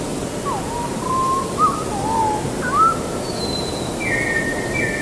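A songbird singing a phrase of clear whistled notes over a steady hiss. It starts with low notes that glide up and down about half a second in, and ends with a few higher, longer notes near the end.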